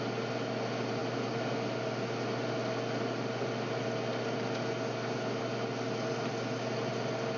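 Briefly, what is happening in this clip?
Metal lathe running steadily with a constant hum and a couple of fixed machine tones, taking a turning pass along a 1.5-inch 12L14 steel bar to bring it down toward 1.375 inch.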